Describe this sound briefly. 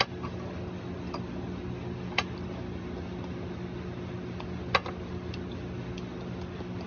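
Metal spoon clinking, tapping and scraping against a balut egg in a porcelain egg cup as the egg is spooned out. The sharp clinks come in scattered bunches over a steady low hum.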